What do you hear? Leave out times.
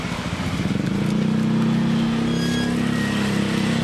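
A motor vehicle's engine running close by.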